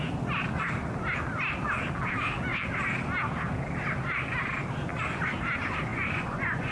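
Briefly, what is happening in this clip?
A chorus of many frogs calling.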